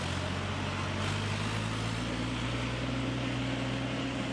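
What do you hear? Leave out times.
A tractor-type engine running steadily at idle.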